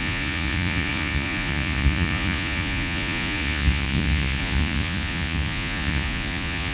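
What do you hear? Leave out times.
Steady machine-shop machinery noise.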